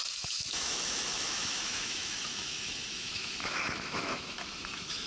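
Steady rush of ocean surf breaking on a beach, with wind, swelling louder about four seconds in. In the first moment, bacon and eggs sizzle and crackle in a tray over a campfire.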